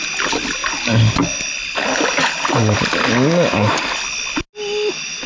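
Short exclamations of a man's voice over a steady, high-pitched chorus of night insects. There is a sharp click about a second in, and the sound cuts out suddenly for a moment near the end.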